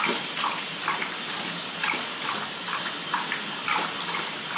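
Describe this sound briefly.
A pit bull-type dog lapping water from a stainless steel bowl.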